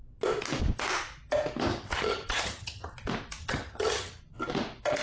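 Several people clapping their hands in a fast, uneven rhythm, starting about half a second in.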